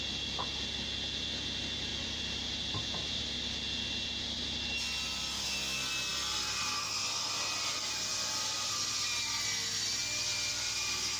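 Table saw running, then about four and a half seconds in its blade starts ripping a pine board lengthwise; the pitch of the cut sags slightly under load and the cut carries on to the end.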